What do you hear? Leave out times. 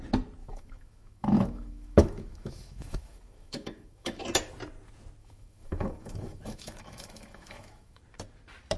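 Steel saw chain links clinking and rattling as a Husqvarna X-Cut chain is worked off a chainsaw's bar and sprocket by hand.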